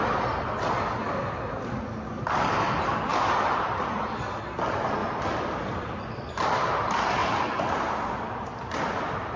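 Small rubber handball smacked by hand and rebounding off the front wall and floor during a rally, about seven sharp smacks, each echoing in the large indoor court.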